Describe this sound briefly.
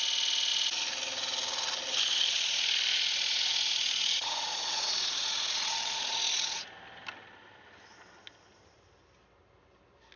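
Sandpaper rubbing against a wooden reel blank spinning on a wood lathe: a loud, steady, rasping hiss.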